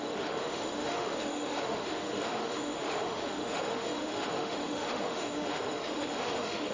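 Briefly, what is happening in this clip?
WPM-G2 automatic double-head wire stripping and terminal crimping machine running at speed.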